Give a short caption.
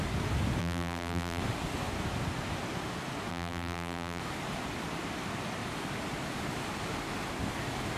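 River rapids rushing steadily around a breaking standing wave.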